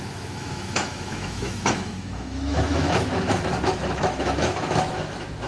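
Diesel earthmoving machinery (hydraulic excavator and wheel loader) running steadily under sharp metallic clanks and knocks as the excavator bucket works rock and mud. From about two and a half seconds in comes a busier rattling clatter of stones.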